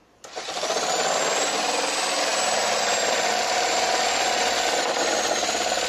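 Yuri JS70L 710 W electric jigsaw switched on under half a second in and cutting into a thick 1.25-inch wooden plank at speed setting 3 with the pendulum action off: a loud, fast chatter of blade strokes with a thin high whine above it. At this low setting the saw has a little trouble with the cut.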